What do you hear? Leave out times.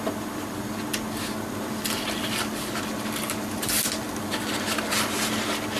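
Hands handling kraft cardstock and strips of double-sided tape: soft paper rustling and crinkling with small taps.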